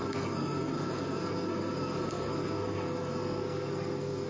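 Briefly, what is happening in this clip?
Electric screw oil press running with a steady motor hum while it crushes hemp seeds, with scattered crackling from the seeds breaking in the screw.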